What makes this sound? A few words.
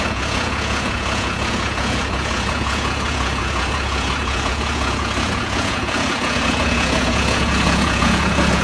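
loader engine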